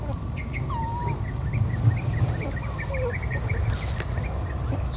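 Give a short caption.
Low rumble of wind and handling on a handheld microphone moving through tall grass.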